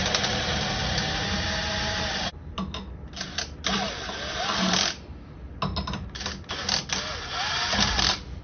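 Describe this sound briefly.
Milwaukee cordless impact wrench running and hammering lug nuts onto a wheel.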